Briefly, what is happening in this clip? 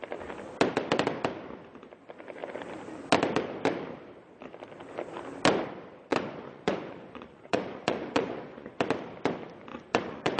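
Fireworks display.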